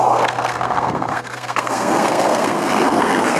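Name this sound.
skateboard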